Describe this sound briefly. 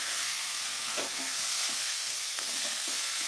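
Chicken pieces with onion and spice paste sizzling in a kadai as they are browned with the masala, with a metal spatula scraping and knocking against the pan at irregular moments as it stirs.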